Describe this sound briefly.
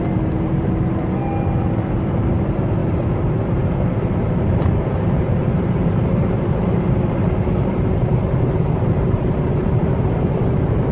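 Inside the cabin, a 2012 Honda Civic's 1.6 i-VTEC four-cylinder engine drones steadily under hard acceleration at high speed, with heavy road and wind noise.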